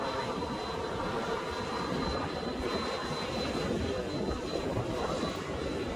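Ryanair Boeing 737-800's CFM56 turbofan engines running steadily as the airliner rolls down the runway after landing, a broad jet rush with a thin, steady high whine above it.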